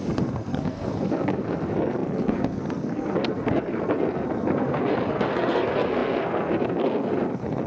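Wind buffeting the camcorder microphone: a steady low rumbling noise that swells somewhat in the second half.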